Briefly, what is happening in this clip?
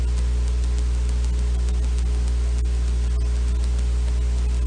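Steady electrical hum with a ladder of overtones, under an even hiss and scattered light crackle.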